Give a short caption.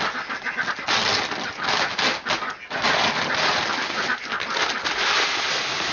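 A flock of domestic ducks quacking.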